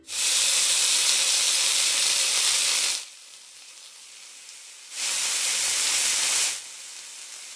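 Meat sizzling as it cooks, in two loud spells of about three seconds and a second and a half, with a quieter steady sizzle between and after.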